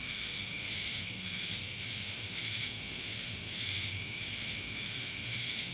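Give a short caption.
Chorus of singing insects, which the uploader calls cicadas: a continuous high-pitched trill with a steady, rhythmic pulsing over it.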